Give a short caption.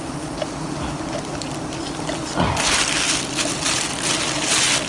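Bees buzzing steadily around a wild honeycomb.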